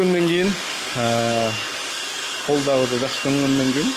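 Electric hair clippers running with a steady high hum, with a voice over them.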